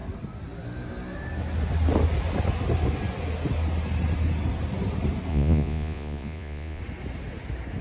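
A motor vehicle's engine with a low, steady hum, growing louder about one and a half seconds in and fading again near the end, over general street noise.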